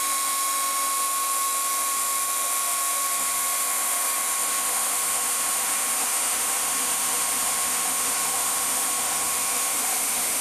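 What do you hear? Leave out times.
Turbine-powered scale model Sikorsky S-64 Skycrane helicopter in flight: its small gas turbine runs with a steady high whine over a hiss.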